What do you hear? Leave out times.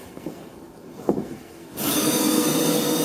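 Cordless drill running.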